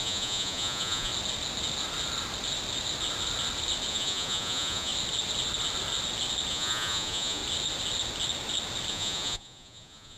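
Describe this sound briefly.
Evening chorus of insects such as crickets: a steady, high-pitched pulsing trill.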